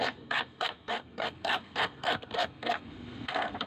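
Rhythmic scraping strokes worked by hand, about three a second. They stop about three seconds in and are followed by a few sharp clicks.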